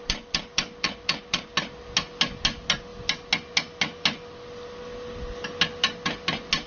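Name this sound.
hammer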